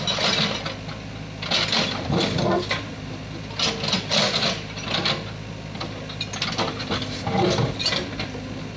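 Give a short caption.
Mini excavator at work: its diesel engine running steadily under irregular clattering and scraping as the bucket digs into and drops soil and rocks.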